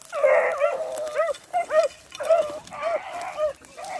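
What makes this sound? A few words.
hound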